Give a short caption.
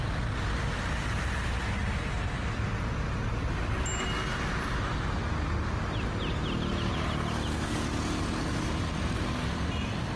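Road traffic on a busy city street: a steady rumble of passing cars and other vehicles.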